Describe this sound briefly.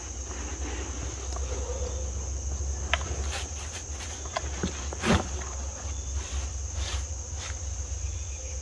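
Outdoor ambience with animal calls.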